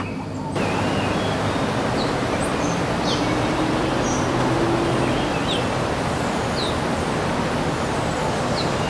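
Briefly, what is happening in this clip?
Small birds calling with short, high chirps over a faint low hum.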